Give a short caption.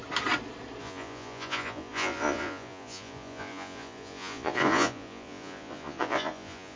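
Irregular metal clinks, clicks and knocks from changing accessories on a mini wood lathe that is not running: spindle fittings are handled and a metal scroll chuck is fitted and worked with its chuck key.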